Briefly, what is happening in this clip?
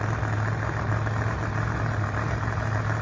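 Two drag-radial race cars, a supercharged big-block Chevy Camaro and a twin-turbo small-block Ford Mustang, idling at the starting line with a steady low drone.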